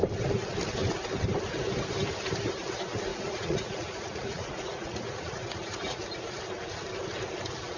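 Steady wind rush on a bike-mounted microphone with the rolling noise of a 1995 Schwinn Classic Cruiser's tyres on a paved path as it is ridden along.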